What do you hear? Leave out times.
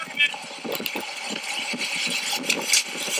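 Tornado wind rushing around a storm chaser's vehicle, with scattered knocks and rattles from debris and gusts.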